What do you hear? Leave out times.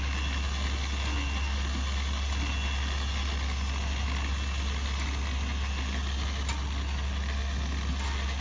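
Corded electric drill fitted with a paddle mixer running steadily, churning wet lightweight aerated concrete mix in a plastic bucket. The motor gives a constant whine with a slightly wavering high tone.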